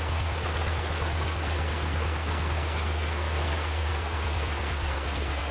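Rushing water of a rocky forest stream: a steady, even noise with a strong low rumble underneath.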